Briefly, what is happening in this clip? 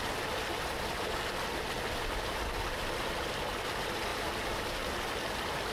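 Waterfall: falling water splashing in a steady, even rush with no breaks or changes.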